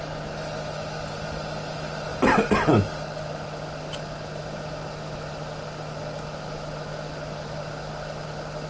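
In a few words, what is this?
throat clearing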